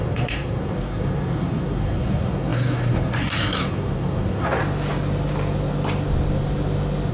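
Small plastic clicks and handling rustles of a micro-USB OTG adapter and USB flash drive being fitted together and picked up: one sharp click under half a second in, a cluster of clicks and rustles around two and a half to three and a half seconds in, and a few lighter ones after. A steady low hum runs underneath.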